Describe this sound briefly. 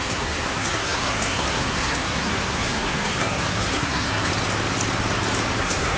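Steady rain falling, with scattered taps of individual drops.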